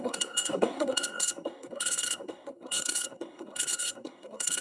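Dot-matrix printer printing: the print head buzzes across in short passes, roughly one pass every second, with a brief pause between lines.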